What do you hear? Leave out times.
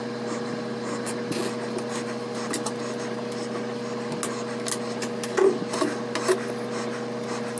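Cables and plastic connectors handled inside a steel PC case: rustling and scraping with scattered small clicks and knocks, over a steady background hum.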